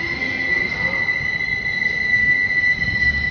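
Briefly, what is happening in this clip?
CAF Urbos 3 tram pulling away over curved street track, its wheels squealing in one steady high-pitched note over a low rumble.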